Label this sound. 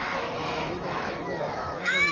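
children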